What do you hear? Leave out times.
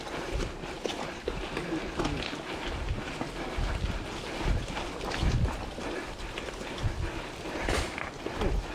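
Wind rushing over the microphone and a gravel bike's tyres rolling and bumping over a wet dirt trail.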